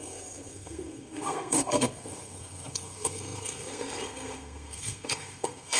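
Sharp metallic clicks and taps of engine parts being set into a Hero Honda HF Deluxe motorcycle engine's aluminium crankcase during reassembly: two close together about one and a half seconds in, and a few more near the end, the loudest about five and a half seconds in.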